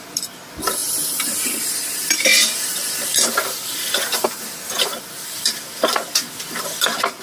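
Chicken pieces sizzling in a steel pot on a gas burner while a metal spoon stirs them, scraping and clinking against the pot. The sizzling starts about half a second in; the spoon's clinks are the sharpest sounds.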